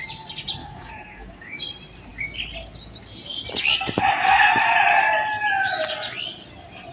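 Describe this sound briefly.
A steady high insect chorus, crickets or similar, with scattered bird chirps over it.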